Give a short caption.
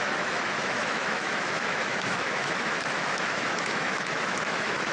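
Stadium crowd applauding steadily and at length, a memorial applause for a player who has died.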